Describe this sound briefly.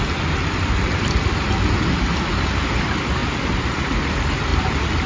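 River flowing: a steady, even rushing of water.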